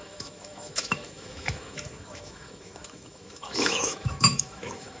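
Wooden chopsticks tapping and clicking against a plastic takeout container of noodles: a few sharp, separate clicks, with a short louder scraping noise and the loudest tap about four seconds in.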